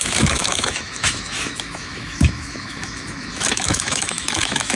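Scattered light clicks and tapping from animals eating and moving about on a wooden deck, with two dull thuds, about half a second and two and a half seconds in.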